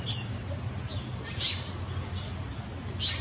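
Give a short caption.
Birds calling: many short, high chirps and squawks scattered throughout, with a few quick trills, over a steady low hum.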